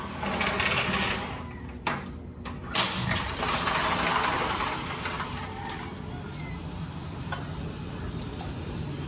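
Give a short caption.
A sliding glass door being unlatched and rolled open by hand.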